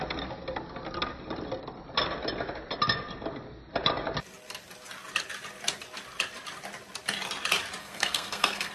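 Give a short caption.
Plastic balls rolling and clattering along a plastic block marble-run track, a dense run of small clicks, over the steady running of the motorized spiral elevator that carries the balls back up.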